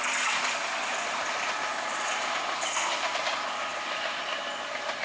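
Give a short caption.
Diesel multiple unit train passing at speed, its wheels clattering on the rails with a loud rushing noise.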